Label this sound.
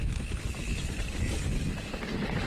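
wind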